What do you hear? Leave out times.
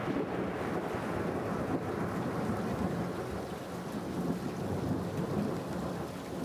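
Thunder from a close lightning strike.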